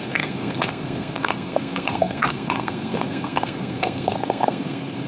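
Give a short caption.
English bulldog puppy chewing on a bottle cap.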